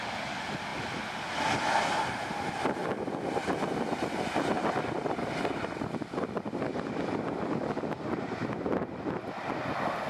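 Boeing 737-800's CFM56 jet engines on the landing rollout, a steady jet rush with a faint whine that grows louder about one and a half seconds in. Wind buffets the microphone.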